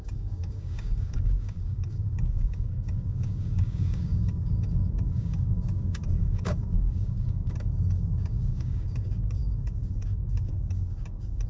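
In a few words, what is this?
car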